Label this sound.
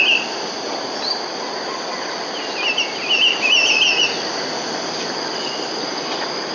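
birds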